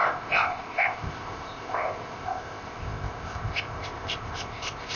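Japanese Chin puppy yapping at play: four sharp yaps in the first two seconds, then a fainter one.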